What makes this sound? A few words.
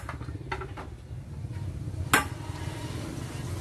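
circular saw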